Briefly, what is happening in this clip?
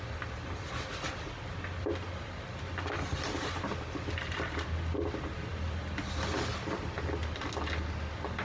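Gloved hands crumbling and squeezing a crumbly, chalky green powder that has not yet fully dried in a bucket: irregular soft crunches and taps.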